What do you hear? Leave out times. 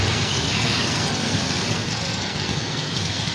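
Auto-rickshaw engine running steadily as the rickshaw drives along, heard from inside the open passenger cabin with road and traffic noise around it.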